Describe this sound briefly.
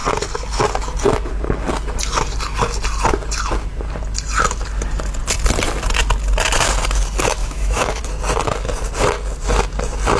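Close-up crunching of hard ice being bitten and chewed in the mouth.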